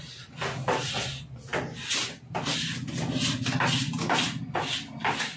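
A run of short, irregular rubbing and scraping strokes, several a second, over a faint low hum.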